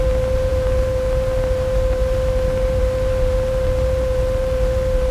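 Steady single-pitched test tone from a loudspeaker under test, holding at one mid pitch with faint overtones, over the low rumble and hiss of an early film soundtrack. The tone is the test signal that a microphone moved over the speaker picks up to find a defective spot.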